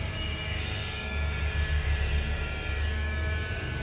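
Electric hair clippers running with a steady buzz while trimming hair on top of the head.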